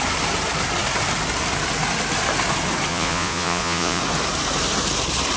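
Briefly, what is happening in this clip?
Water from a stone garden fountain spilling from its top basin into the pool below.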